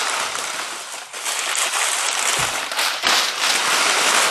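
Crumpled brown kraft packing paper rustling and crinkling as hands dig through it in a cardboard shipping box, with one sharp snap a little past halfway.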